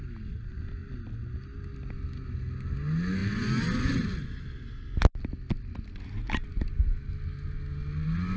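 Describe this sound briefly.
Snowmobile engine revving up and easing off again and again as the sled rides past, its pitch climbing and falling each pass. Abrupt cuts between clips break the sound several times.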